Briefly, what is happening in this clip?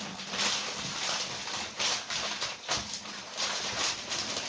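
Water sloshing and pouring in a plastic bucket for most of the stretch.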